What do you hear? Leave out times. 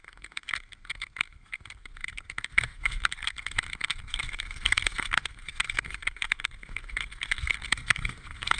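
Mountain bike descending a rough, leaf-covered dirt trail: a continuous, irregular rattling and clattering of the bike over bumps and roots, with tyre noise on the dirt and leaves, heard through a camera mounted on the rider's body.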